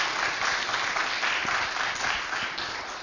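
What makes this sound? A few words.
audience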